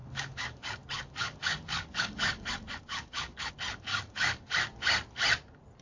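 Two cordless impact drivers, a Milwaukee M18 Gen 3 and a Ryobi PBLID02 brushless, hammering lag bolts into stacked lumber at the same time. The hammering rattle pulses about four times a second and stops suddenly about five seconds in.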